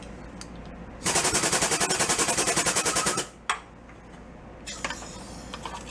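Air-over-hydraulic pump of a shop press running to drive the ram of a sheet-metal brake, a loud, rapid chatter of about ten beats a second for about two seconds while a lip is bent into a sheet-steel part. It stops with a single sharp click, and light metal clinks follow near the end.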